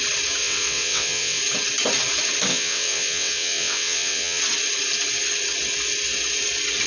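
A thick tomato-based stew sizzling steadily in a nonstick pan while a wooden spatula stirs through the potatoes, carrots and peas. The spatula knocks against the pan a few times about one and a half to two and a half seconds in.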